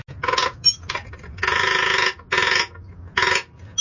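Socket ratchet wrench clicking in four quick runs of strokes, the longest in the middle, as nuts on a motorcycle's front wheel are tightened, with a sharp metal clink about half a second in.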